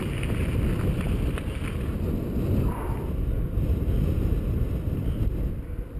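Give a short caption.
Wind buffeting the microphone of a mountain bike's on-board camera, mixed with the rumble of the tyres rolling fast over dirt and gravel.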